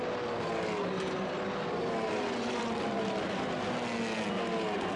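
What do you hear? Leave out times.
A pack of TCR touring cars, each with a 2.0-litre turbocharged four-cylinder, racing past in close company: several engine notes overlap, their pitches sliding down one after another.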